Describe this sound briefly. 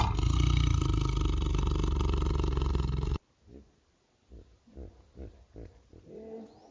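Goat bleating in four short calls.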